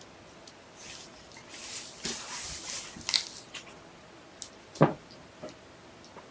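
Kittens playing with toys on carpet: a stretch of rustling and scuffling, a few light clicks, and one sharp knock about five seconds in.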